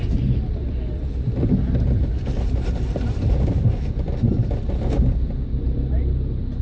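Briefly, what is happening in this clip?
Off-road vehicle's engine running at low revs while crawling over rocks, with scattered knocks in the later part.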